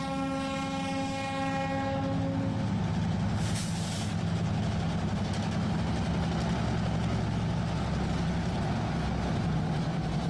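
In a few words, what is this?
locomotive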